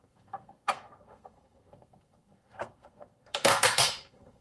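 Clear plastic lens of a GM truck instrument cluster being set onto the cluster housing: a few light plastic clicks, then a burst of loud plastic clacks and clatter about three and a half seconds in as it is pressed down into place.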